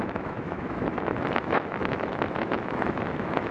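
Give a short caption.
Wind buffeting the microphone of a helmet camera on a rider moving fast across grass on horseback, a steady rushing noise with the horse's hoofbeats showing through as scattered thuds.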